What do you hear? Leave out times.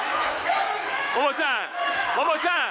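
Basketball game on a hardwood gym floor.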